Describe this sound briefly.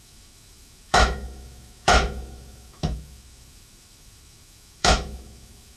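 Drumstick striking a practice pad in a repeating three-note pattern of full stroke, down stroke and tap.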